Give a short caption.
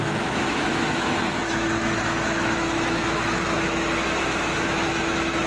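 Mitsubishi Fuso 220 6x4 truck's diesel engine running steadily as the truck moves slowly forward past the listener.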